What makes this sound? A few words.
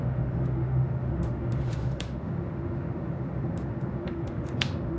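plastic bag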